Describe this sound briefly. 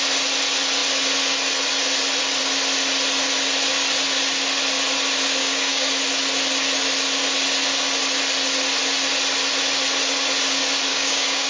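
Electric countertop blender running steadily, milling wheat grain into wholemeal flour. A constant motor hum sits under a loud even hiss, with no change in speed.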